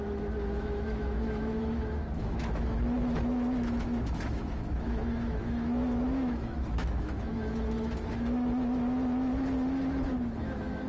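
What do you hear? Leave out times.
Peugeot 306 rally car engine heard from inside the cabin, running hard at high revs at full stage speed, its pitch repeatedly climbing and dropping as the driver accelerates and lifts.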